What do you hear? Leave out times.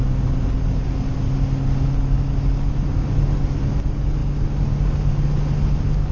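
Standard 1600cc four-cylinder engine of a 1959 Volvo pulling hard, heard from inside the cabin.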